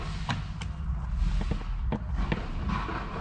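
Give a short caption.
Small sharp clicks and knocks of needle-nose pliers and a brass sleeve on the airline fitting of a rear air spring, as the sleeve is worked off to free the fitting.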